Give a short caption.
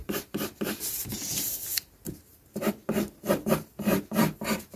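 Graphite pencil drawing on paper: quick repeated strokes scratching across the sheet.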